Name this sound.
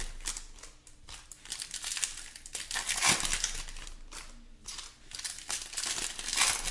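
card pack wrapper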